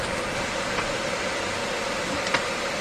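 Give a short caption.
Steady car cabin noise of a car creeping along at low speed, with the engine and air-conditioning fan running as a constant hum.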